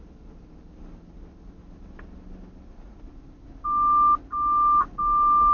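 Two-way radio alert tone: three beeps at one steady pitch, two short then one long, starting about three and a half seconds in, over the low hum of a vehicle driving on the highway.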